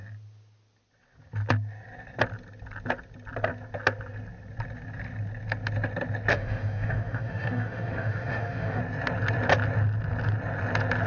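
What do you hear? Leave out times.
Wind and road noise on a bicycle-mounted camera as the bike sets off, with a steady low rumble.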